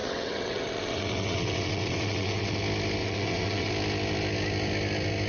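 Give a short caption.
Small outboard motor running steadily with the boat under way, a continuous engine hum.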